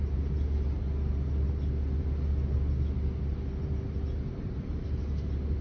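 A steady low rumble with a faint, even hum above it, with no start-up surge. The compressor has not yet tried to start.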